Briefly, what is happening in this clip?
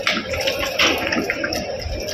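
Lemon being squeezed by hand over raw chicken in a bowl, juice dripping.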